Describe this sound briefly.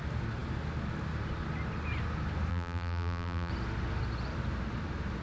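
Steady low outdoor background rumble, with a few faint short chirps scattered through it.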